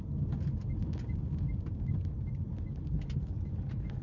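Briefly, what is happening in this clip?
Car tyres rumbling over cobblestone paving, heard inside the cabin, with many small knocks and rattles throughout.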